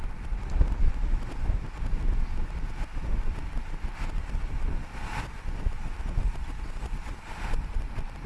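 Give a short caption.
Wind buffeting the microphone of a camera moving with a road bike at speed, over a steady low rumble of road noise.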